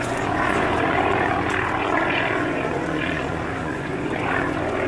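Piston engine of a propeller aircraft running steadily on the ground, its propeller turning close by.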